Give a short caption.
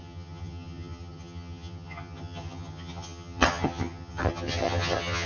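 Metal spoon stirring seasoned flour in a plastic bowl.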